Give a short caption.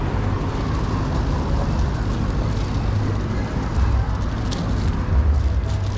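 Riding noise from a BMX bike on paved city streets: a steady low rumble of wind and tyres, with road traffic and people's voices in the background.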